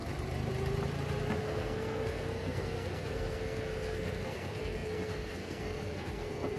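Inboard diesel engine of a wooden abra water taxi idling steadily: a low rumble with a steady hum over it.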